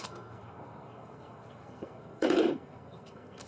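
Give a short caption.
A small bird chirping a quick run of short notes in the background, over a steady low hum.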